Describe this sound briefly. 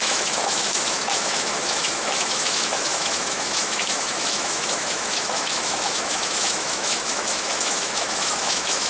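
Steady rain: a dense, even hiss of falling drops with many separate drops ticking through it and a few louder single hits.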